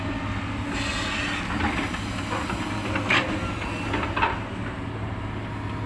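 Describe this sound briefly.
Excavator's diesel engine running steadily while it digs and loads soil, with scattered sharp metal clanks and short squeaks from the bucket and arm.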